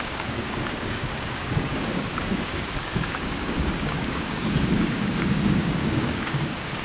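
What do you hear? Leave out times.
Steady rain with thunder rumbling over it.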